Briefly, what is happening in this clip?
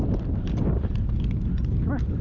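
Wind buffeting the microphone in a steady rumble, with a dog's irregular splashing steps through shallow river water.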